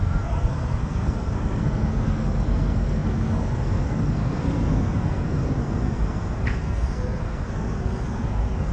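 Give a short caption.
City street traffic with a steady low rumble.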